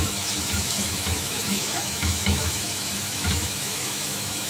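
Onions, garlic, dried red chillies and cumin seeds sizzling in hot oil in a metal pot, with a steady hiss. A wooden spoon stirring them knocks and scrapes against the pot in short, irregular thumps.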